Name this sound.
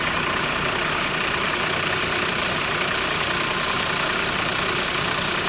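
tow truck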